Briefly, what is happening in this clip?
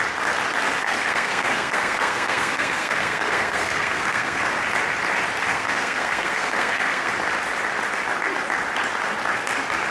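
Audience applauding in a reverberant concert hall.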